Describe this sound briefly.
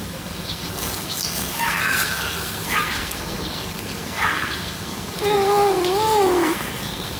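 Kitten meowing: about six short meows spread out.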